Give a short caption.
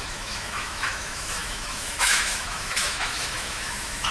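Floor being wet-mopped by hand.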